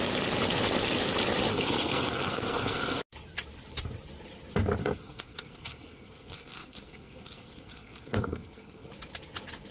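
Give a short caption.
Chicken wings in barbecue sauce bubbling and sizzling in a pan, a steady hiss that grows a little louder.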